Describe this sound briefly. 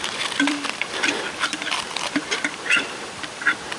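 Handling noise: scattered small clicks, taps and rustles as a gloved hand works a small wooden sign on a tree trunk.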